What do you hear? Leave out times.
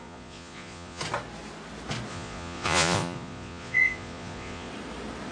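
Panasonic microwave oven being loaded and started: a glass dish clatters onto the turntable, the door is shut with a knock.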